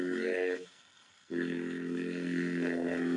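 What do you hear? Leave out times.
A man's voice chanting without words: three long, held droning notes, the last ending in a slide up and down in pitch.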